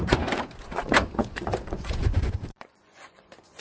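Car keys jangling and a run of clicks and clunks at a car door as it is unlocked and opened, over a low rumble. The sound cuts off suddenly about three quarters of the way through.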